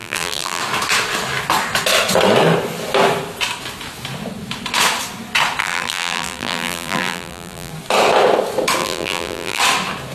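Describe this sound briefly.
Ties holding plastic toy lightsaber parts in a cardboard box tray being cut with a box cutter: scattered sharp clicks, snaps and knocks of the blade.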